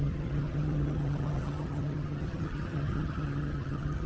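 Street traffic noise: a steady low engine hum over a constant rumble, the hum fading out about three seconds in.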